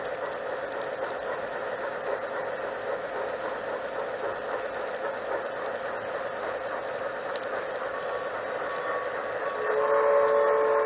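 Garden-scale model train rolling along the rails with a steady running noise. About ten seconds in, a two-note model locomotive whistle starts and holds.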